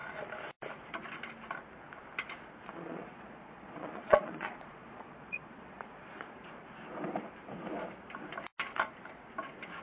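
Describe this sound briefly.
Scattered clicks and ticks from a drain inspection camera's push cable and reel as the camera is drawn back through the pipe.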